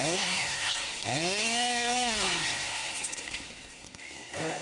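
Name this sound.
chainsaw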